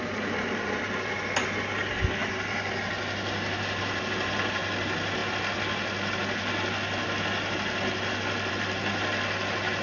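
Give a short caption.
1984 Taiwan-made metal-cutting band saw running with steady mechanical noise as coolant is pumped onto the blade at a rectangular steel tube.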